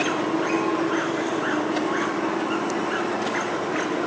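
An animal's short, high whining calls, repeating two or three times a second over a steady low hum of outdoor background noise.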